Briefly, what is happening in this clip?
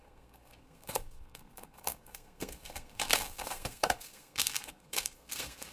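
Clear plastic wrapping being torn open and crinkled by hand off a trading-card box and its cards, in irregular bursts of crackling and rustling, with light handling of the cardboard box.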